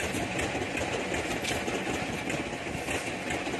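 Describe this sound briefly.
A small wooden fishing boat's engine running steadily. Frequent sharp clinks ride over it as a trawl rope fitted with metal rings is hauled aboard and piled on the deck.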